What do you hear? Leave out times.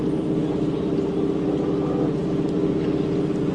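Canal boat's engine running steadily, a low hum with a fine regular pulse.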